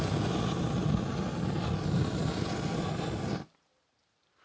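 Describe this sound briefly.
A bag hung in a tree flaring up in flames.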